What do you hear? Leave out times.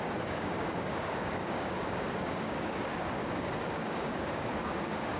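Steady, even rushing background noise with no bird calls standing out, and a faint steady high hum above it.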